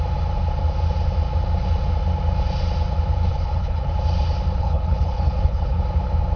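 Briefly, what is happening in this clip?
Catamaran water bus's engines running steadily under way: a constant deep drone with a steady higher tone on top.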